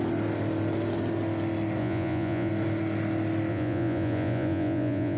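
Mud truck's engine held at high revs under heavy load as it plows through deep mud, the pitch steady and easing slightly lower toward the end.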